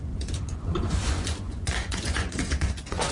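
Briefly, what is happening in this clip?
Typing on a computer keyboard.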